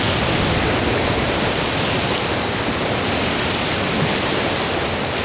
Lake Wister State Park
Recorded from a lakeside campsite. The sound of the waves from the lake coming ashore are heard.
Recorded with a Zoom H5
Oklahoma, United States, April 2022